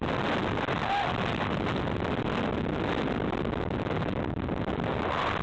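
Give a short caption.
Loud, steady rush of wind buffeting the microphone of an onboard camera moving at speed, mixed with rolling and rattling noise from the course.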